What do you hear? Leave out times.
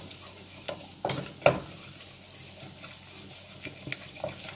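Wooden spatula stirring and scraping a flour-and-butter roux around a stainless steel saucepan, with irregular knocks against the pan.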